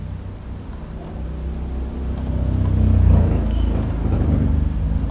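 A low rumble that swells about two and a half seconds in and stays up, with a few faint clicks near the end.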